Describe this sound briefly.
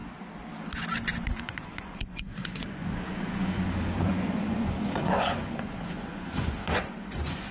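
A metal spoon stirs and scrapes a thick mix of broken biscuits and chocolate syrup in a nonstick pan.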